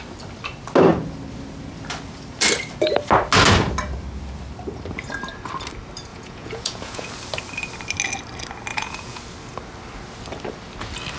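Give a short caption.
A glass and a liquor bottle being handled: a few sharp clinks and knocks.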